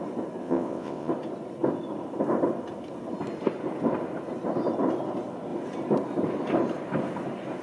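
Many distant fireworks going off at once: an unbroken rolling rumble of irregular bangs and pops, none standing clear of the rest.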